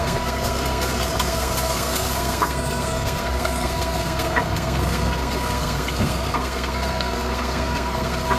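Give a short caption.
Electric wood lathe running steadily as it spins a charpai leg being coloured with lac sticks: a constant motor hum with a few light ticks.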